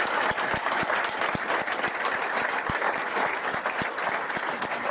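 Audience applauding steadily, with many individual claps standing out close by.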